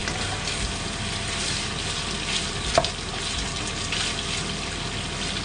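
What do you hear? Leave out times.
Diced meat sizzling as it fries in a non-stick frying pan, stirred and scraped with a plastic spatula.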